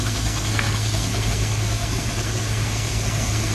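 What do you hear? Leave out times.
Diesel engine of a BR Class 03 shunter running with a steady low drone.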